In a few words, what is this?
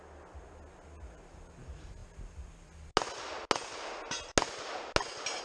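pistol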